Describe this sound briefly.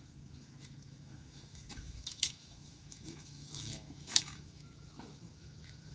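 Small wood cooking fire crackling quietly.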